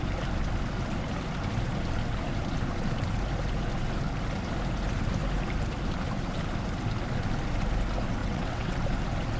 Povilai, Lithuania, the flow
Water running from one pond to other
Šilutės rajono savivaldybė, Klaipėdos apskritis, Lietuva